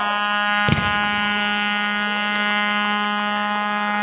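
A steady buzzing tone, held at one pitch for more than four seconds like a horn or buzzer, with a single sharp knock about a second in.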